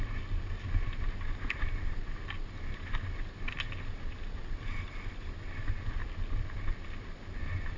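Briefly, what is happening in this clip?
Mountain bike riding over a rough dirt trail, heard from a camera mounted on the bike: a steady low rumble of wind and ground vibration, with the frame and parts rattling and knocking over bumps.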